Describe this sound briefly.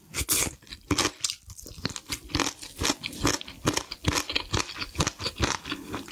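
Close-miked crunching and chewing of sauce-glazed fried chicken: a dense run of crisp bites and chews.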